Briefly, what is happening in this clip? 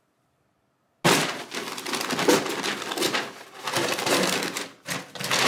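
Brown kraft paper wrapped around a bouquet of fresh flowers and greenery, crinkling and crackling as it is handled and opened.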